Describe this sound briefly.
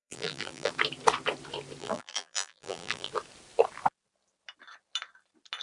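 Close-miked chewing of a mouthful of food.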